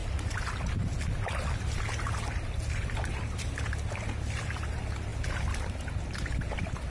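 Wind rumbling on the microphone over the steady rush of a swollen, fast-flowing flood river, with scattered short clicks.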